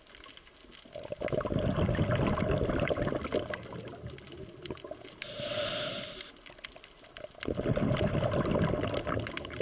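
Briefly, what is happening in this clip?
A scuba diver breathing through a regulator, heard underwater.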